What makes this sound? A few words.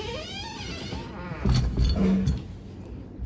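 cat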